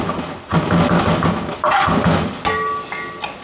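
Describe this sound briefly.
Chef's knife chopping gherkins on a wooden cutting board: a run of quick knocks of the blade against the wood.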